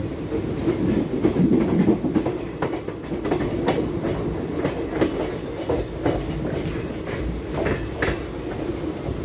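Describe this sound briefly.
Express train coaches running at speed, wheels clicking irregularly over rail joints and points, heard from an open coach door.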